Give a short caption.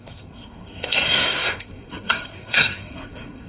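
Metal spoon and ceramic bowl being handled while eating.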